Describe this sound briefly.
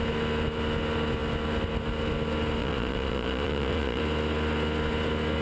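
Evinrude outboard motor running steadily at speed over rushing wake water.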